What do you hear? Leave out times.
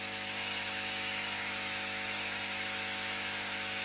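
Hot-air rework station blowing steadily, a hiss of air over a steady motor hum, as it heats an IC's plastic package at about 500 °C to crack it open.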